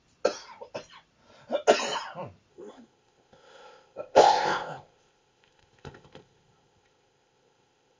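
A cat hacking and retching. There are three harsh coughing bursts in the first five seconds, the loudest a little past four seconds in, then a weaker one near six seconds. It is the kind of retching a cat does after a recent meal.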